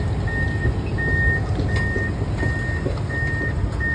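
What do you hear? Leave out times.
Komatsu PC490HRD-11 high-reach demolition excavator's diesel engine running steadily.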